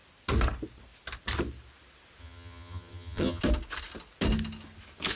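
Several dull thunks and knocks as the cab door of an old Karhu-Sisu truck is unlatched and swung open and someone climbs up into the cab.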